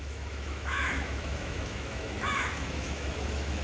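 Two short, harsh animal calls, one about a second in and one about two and a half seconds in, over a steady hiss of rain.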